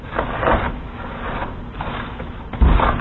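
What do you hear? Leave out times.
A bare hand stirring dry seasoned corn muffin mix in a tub: faint, irregular swishing and scraping strokes of the powder against the container.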